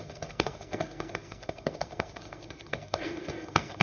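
Hands pressing and patting a piece of bread dough flat on a granite worktop: faint, irregular soft taps and clicks.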